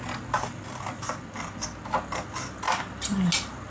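Scissors snipping through a sheet of paper in short, irregular cuts, about nine sharp snips, with a louder click near the end.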